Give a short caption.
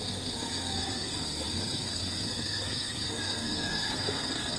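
Insects keep up a steady, pulsing high chirr throughout, under scattered bird calls.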